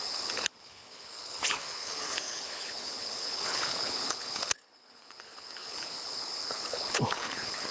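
A steady chorus of insects shrilling at a high pitch, with scattered sharp clicks and taps. Twice the whole sound drops away suddenly just after a click and then fades back in.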